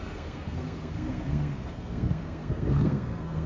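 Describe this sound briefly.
Jaguar F-Type sports car engine revving and accelerating.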